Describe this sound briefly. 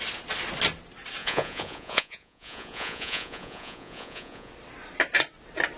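Metal clanks and clicks of a stovetop pressure cooker being shut: the lid knocks as it is twisted and locked onto the pot by its handle.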